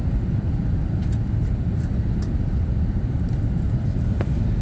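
Steady low cabin rumble of an Airbus A330-200 on approach to land: engine and airflow noise heard inside the passenger cabin, with a few faint clicks.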